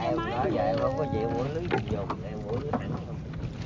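Fishing net being hauled by hand over the side of a wooden boat, water splashing and dripping off the mesh, with one sharp knock about two seconds in. Voices talk through the first half.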